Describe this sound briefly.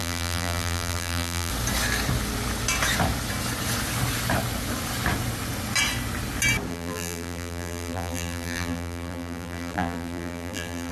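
Bodi (long beans) and tomatoes sizzling as they fry in a metal pot, stirred with a utensil that scrapes and knocks against the pot now and then.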